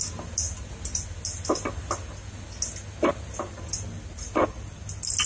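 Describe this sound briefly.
Cooking oil heating in a wok, giving off small irregular crackles and pops. About a dozen sharp ticks come at uneven intervals.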